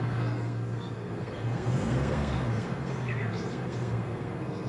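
A vehicle engine runs with a steady low hum, its pitch briefly shifting about two seconds in, and cuts off near the end. Birds chirp in the background.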